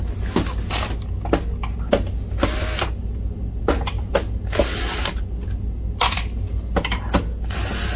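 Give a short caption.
Cordless drill/driver backing screws out of the projector's plastic base.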